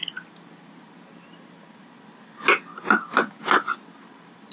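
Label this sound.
clicks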